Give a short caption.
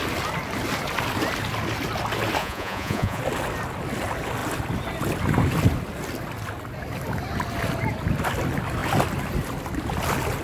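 Wind buffeting the microphone over lapping shallow water around a paddle board.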